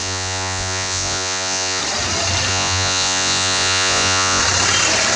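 Road traffic on a wet street: engines running low with a steady hiss of tyres on wet tarmac, growing louder as a small goods truck drives close past.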